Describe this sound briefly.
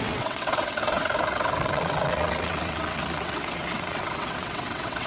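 Recorded tractor engine sound, looped: the engine runs steadily.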